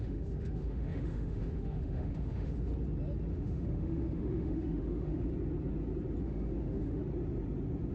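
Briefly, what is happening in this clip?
Cabin noise of an Airbus A320-200 landing and rolling out on the runway.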